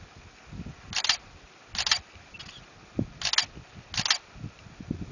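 Camera shutter clicking four times, in two pairs of shots about three-quarters of a second apart, over a faint low rumble.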